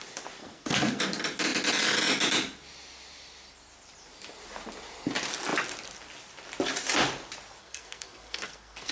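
Knocks and a loud scrape for about two seconds from about half a second in, typical of a door, drawer or cupboard being handled, then a few quieter knocks around four and a half and six and a half seconds in.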